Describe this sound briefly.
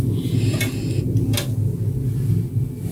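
Wooden spatula scraping and knocking against a dark metal pan as thick cooked spinach and chana dal is served out into a serving bowl, in scattered short scrapes and taps.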